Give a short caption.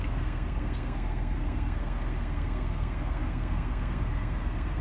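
John Deere tractor engine running steadily, heard from inside the cab.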